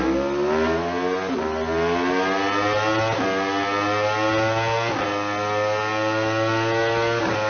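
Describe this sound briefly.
Aprilia RSV4 V4 engine through an Akrapovic exhaust running on a motorcycle dynamometer.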